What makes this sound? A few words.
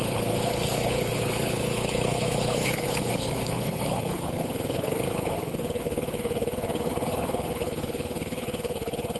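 dirt bike engine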